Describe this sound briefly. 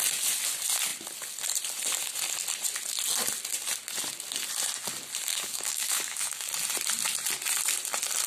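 A plastic postal mailer being torn and pulled open by hand, its plastic crinkling and rustling throughout.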